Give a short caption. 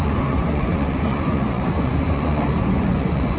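Inside a JR Kobe Line Special Rapid electric train running at speed: a steady low rumble of running noise with a faint, steady high tone above it.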